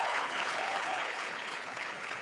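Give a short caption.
Audience applauding and cheering.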